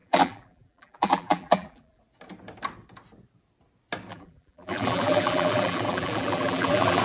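A few scattered clicks and knocks, then an eight-thread serger starts up about four seconds in and runs steadily, stitching along the edge of a knit fabric piece and getting louder toward the end.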